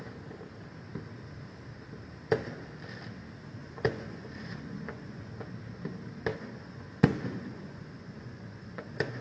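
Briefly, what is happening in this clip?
Distant New Year fireworks going off: about a dozen sharp bangs at irregular intervals.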